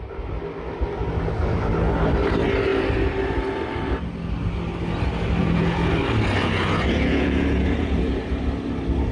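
Motor vehicle engines running on a nearby street, with two passes that swell and fade, one about three seconds in and one about seven seconds in.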